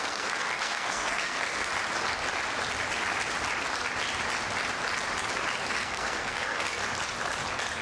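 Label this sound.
audience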